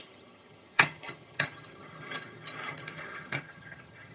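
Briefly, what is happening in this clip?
Handling noise of a dynamic microphone capsule being fitted into a small bench vise.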